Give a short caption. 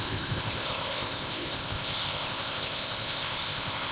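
Small engine of a walk-behind brush mower running steadily under load as it cuts through undergrowth, its note wavering slightly.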